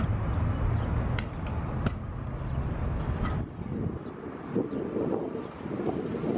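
Stunt scooter wheels rolling over concrete with a low rumble, broken by a few sharp clacks of the scooter landing and hitting the ground. The rumble gives way to a rougher scuffing noise later on.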